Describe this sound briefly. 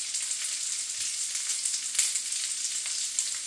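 Link sausages frying in bacon fat in a pan on a gas stove: a steady sizzle with frequent small crackles and pops of spitting fat.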